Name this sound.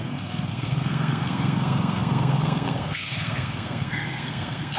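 animal call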